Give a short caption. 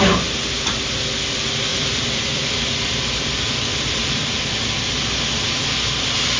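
Steady hiss with a faint hum, the background noise of an industrial shop.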